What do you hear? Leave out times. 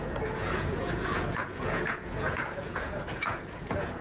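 Large knife chopping down through a crisp pistachio pastry onto a wooden cutting board.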